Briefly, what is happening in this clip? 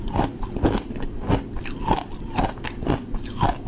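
Crushed green matcha ice being bitten and chewed close to a clip-on microphone: a dense, unbroken run of crisp crunches and crackles.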